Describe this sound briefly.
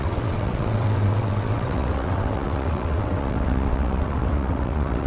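Steady low rumble under a continuous hiss of outdoor background noise, with no distinct events.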